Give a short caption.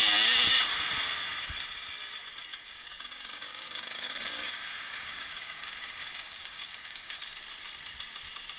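Dirt bike engine heard from a helmet-mounted camera while riding a dirt track, its revs rising and falling with the throttle.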